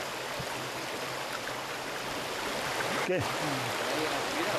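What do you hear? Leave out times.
Shallow rocky stream running over stones, a steady rush of water.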